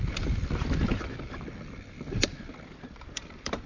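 Mountain bike descending a dry dirt trail: tyres rumbling over the ground with wind on the microphone, and a few sharp clicks and rattles from the bike, the loudest about two and a half seconds in.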